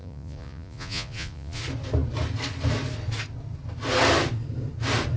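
Hands rubbing and brushing over a round flatbread: a run of short brushing strokes, with one longer stroke about four seconds in.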